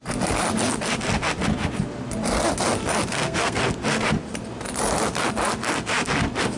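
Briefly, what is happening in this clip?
Long bread knife sawing back and forth through a crusty cranberry-walnut whole-wheat baguette on a cutting board, the crust crackling with each quick stroke.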